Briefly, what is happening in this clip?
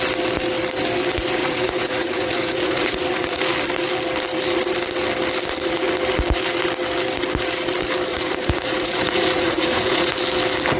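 Shielded metal arc (stick) welding arc running a vertical-up fill pass on steel plate at about 110 amps, reverse polarity: a steady crackling hiss with frequent sharp pops, over a steady hum.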